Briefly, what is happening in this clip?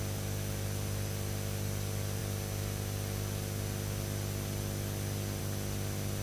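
Steady electrical mains hum with several even overtones over a constant hiss and a faint high whine: the noise floor of a silent film's transfer, with no other sound.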